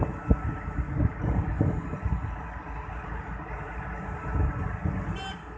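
Diesel engines of an asphalt paver and a dump truck running while the raised tipper body unloads asphalt into the paver's hopper, with several low thumps in the first two seconds. A short high beep sounds about five and a half seconds in.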